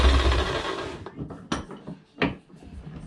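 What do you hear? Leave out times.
A reciprocating saw cutting the ballast weight off a plastic duck decoy.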